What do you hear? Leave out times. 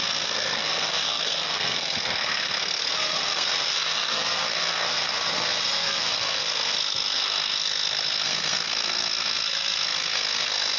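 The engine of a crash-repaired Piper Super Cub running steadily on the ground with its propeller turning, as the light plane is ground-run and taxied on rough terrain. This is the first running of the engine after the propeller was replaced.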